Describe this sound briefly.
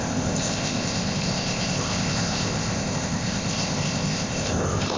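A steady low mechanical rumble and hum.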